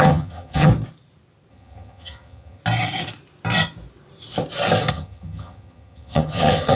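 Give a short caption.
Chef's knife chopping red bell pepper on a bamboo cutting board.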